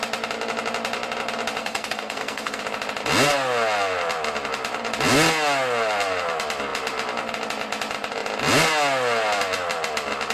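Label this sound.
dirt bike engine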